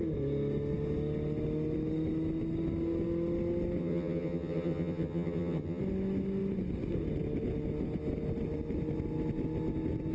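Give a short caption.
BMW 2002 race car's engine heard from inside the cockpit at speed.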